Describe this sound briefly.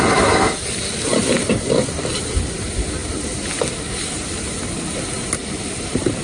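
Street-stall stir-frying over a high-flame gas wok burner.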